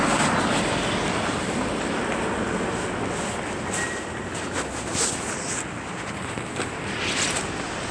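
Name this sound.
traffic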